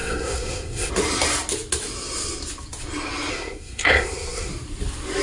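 RazoRock Mamba 70 double-edge safety razor with a Voskhod blade scraping stubble in a run of short, faint rasping strokes against the grain. A single sharp tap cuts in about four seconds in.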